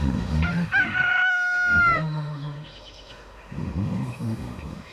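A rooster crowing once, about a second in: one long held call that drops in pitch at the end, marking daybreak. Faint short high chirps follow.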